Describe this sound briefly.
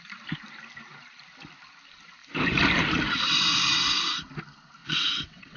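A scuba diver breathing through a regulator underwater.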